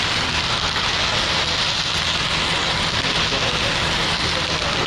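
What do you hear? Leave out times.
HO scale model freight cars rolling close past on the track: a steady, even hiss of small metal wheels running on the rails, with people talking in the background.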